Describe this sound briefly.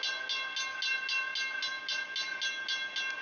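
Diesel locomotive air horn sounding a chord.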